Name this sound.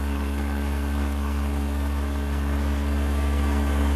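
boat engine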